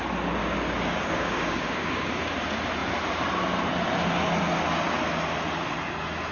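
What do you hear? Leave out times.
Buses and a truck passing on a highway.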